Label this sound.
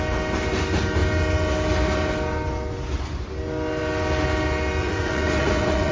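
train horn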